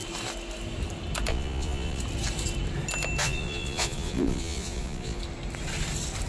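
Taped, foam-insulated copper AC pipe bundle being pushed down into a PVC conduit against a brick wall: scattered light clicks and rattles as it rubs and knocks at the pipe mouth, with one louder thump about four and a half seconds in. A steady low hum runs underneath.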